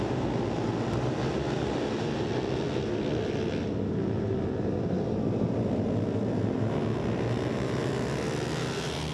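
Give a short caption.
Several flat track racing motorcycles running together on a dirt oval.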